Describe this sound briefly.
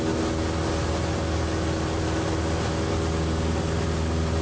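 Light aircraft's piston engine and propeller droning steadily in flight.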